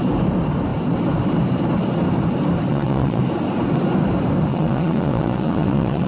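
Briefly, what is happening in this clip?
Steady cabin noise of a Boeing 737 airliner in flight, its engines and rushing air heard from a window seat inside the cabin.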